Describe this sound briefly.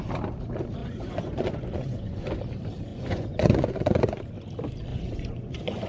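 Water splashing in a bass boat's livewells as fish are taken out by hand for the weigh bag, in a few louder bursts over a steady low rumble.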